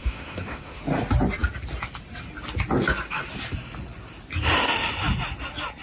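A Havanese puppy and a Maltese play-fighting, heard faintly as huffing breaths and small scuffles, with a longer breathy hiss about five seconds in.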